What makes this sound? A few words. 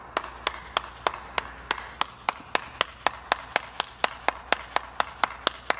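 hand clapping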